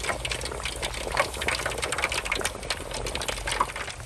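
Oil sizzling and crackling steadily as slabs of pork belly deep-fry in an aluminum tray, with a low steady hum underneath.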